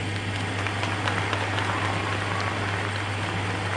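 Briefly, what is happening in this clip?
Myford lathe turning a metal bar at 40 thousandths of an inch depth of cut.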